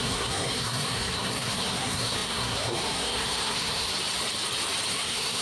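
Shrimp, squid and sliced meat sizzling steadily in a hot steel wok, with one light knock about halfway through.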